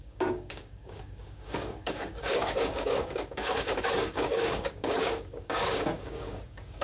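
Spatula scraping roast potatoes loose from a baking pan where they have stuck, in a run of rasping strokes about two a second, after a single sharp knock near the start.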